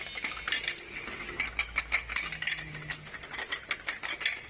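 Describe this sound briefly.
Automatic round-jar labeling machine with turntable running: motors humming under a thin, steady high whine, with many small clicks and rattles as the glass jars move along the turntable and conveyor.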